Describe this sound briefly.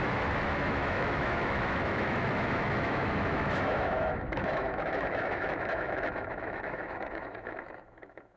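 Loud, overdriven rush of an RC trainer airplane's motor and airflow picked up by a camera on board.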